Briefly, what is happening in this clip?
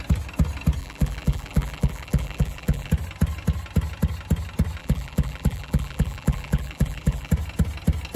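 1929 Moto Guzzi Sport 14's 500 cc IOE horizontal single-cylinder engine idling.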